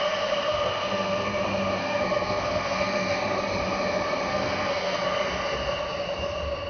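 JR E657 series limited-express electric train running past a platform at speed: a loud, steady rush of wheels on rail with several steady high ringing tones over it. The sound dies away from about six and a half seconds in as the last cars go by.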